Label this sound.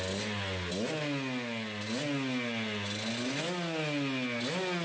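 motorcycle engine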